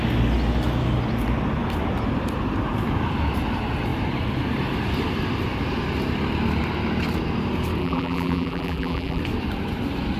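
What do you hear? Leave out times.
Steady street traffic noise: cars passing on a city road, a continuous rush of engines and tyres.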